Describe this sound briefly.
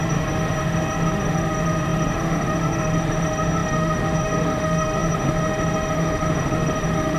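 News helicopter's engine and rotor noise: a steady drone with a constant high whine that does not change.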